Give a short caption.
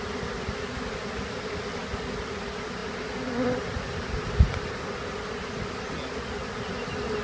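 A swarm of honeybees buzzing steadily, the dense hum of many bees at once, with scattered low thumps.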